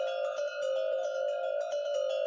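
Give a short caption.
Handmade metal goat bells on leather straps shaken by hand, clanging rapidly and ringing together in several notes.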